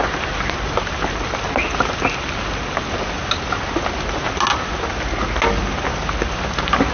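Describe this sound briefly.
Pot of noodle soup simmering, a steady bubbling hiss.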